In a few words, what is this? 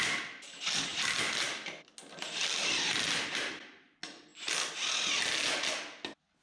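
impact wrench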